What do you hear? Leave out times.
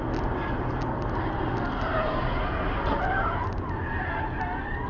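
Steady road and engine noise heard from inside a car.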